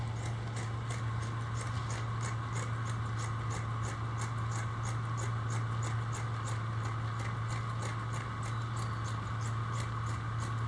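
Scissors snipping through fiberglass mat: a steady run of faint, crisp cuts, about three a second.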